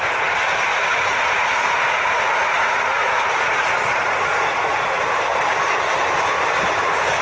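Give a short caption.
Freight wagons of an intermodal train rolling past at speed: a steady, loud running noise of steel wheels on the rails.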